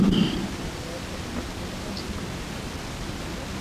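Steady hiss and low rumble of an old 1971 interview tape recording, heard in a pause in the speech. A brief voiced sound from the man comes just after the start.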